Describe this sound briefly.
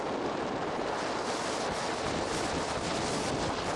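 Steady rush of wind buffeting the microphone as the camera moves fast down the road.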